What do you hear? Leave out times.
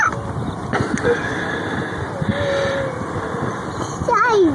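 A toddler's short wordless vocal sounds, high and sliding in pitch.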